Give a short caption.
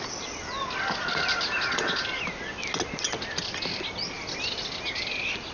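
Birds chirping in the background. Now and then a sharp click or knock from grips working a plastic water-pipe fitting.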